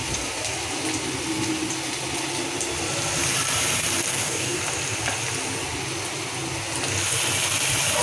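Onions and green chillies sizzling gently in oil in a steel kadai, a steady soft hiss, with a short squeak near the end.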